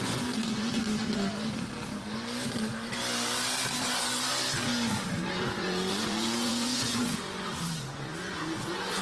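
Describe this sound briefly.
Modified Proton Putra's engine revving up and down in repeated swells while the car drifts, with tyres squealing and spinning.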